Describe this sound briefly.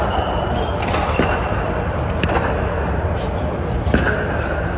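Pickleball play.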